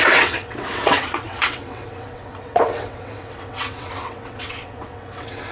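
A cardboard box of Hornady bullets being handled and opened: a short scrape and rustle of cardboard near the start, then a few light clicks and knocks as the box and bullets are set down.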